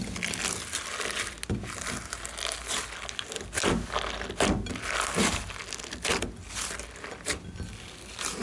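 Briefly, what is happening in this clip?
Slime full of sequins and glitter being kneaded and squished by hand in a glass bowl, with many short, sticky pops and clicks.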